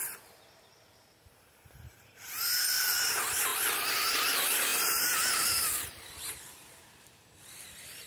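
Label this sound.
RC car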